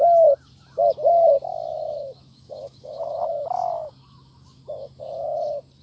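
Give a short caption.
Spotted dove cooing.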